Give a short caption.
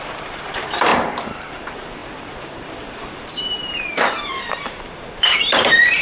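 Hail and rain falling steadily on paving and grass.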